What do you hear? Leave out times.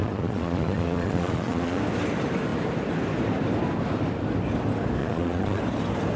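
Double-stack container train's well cars rolling past close by: a steady, loud rolling noise of steel wheels on the rails.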